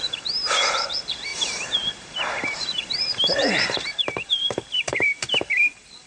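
Small songbirds chirping in quick, repeated short calls throughout, with breathy rushes of noise in the first few seconds and a run of sharp clicks near the end, as of a man breathing hard and stepping while climbing stone steps.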